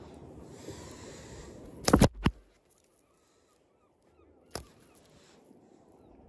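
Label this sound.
handling noise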